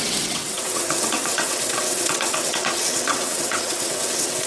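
Minced pork and diced onion sizzling faintly in a nonstick frying pan, stirred with a wooden spatula that gives scattered light scrapes and taps against the pan.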